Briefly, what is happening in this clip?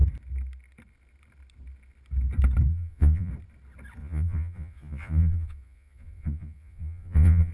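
Scattered low knocks and bumps on a canoe hull as a dog and a person climb in and shift about.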